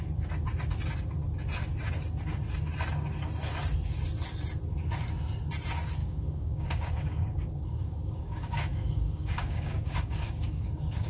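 Crackers being set by hand onto a wooden charcuterie board: light, irregular clicks and rustles over a steady low hum.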